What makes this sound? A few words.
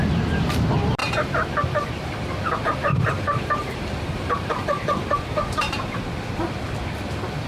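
chicken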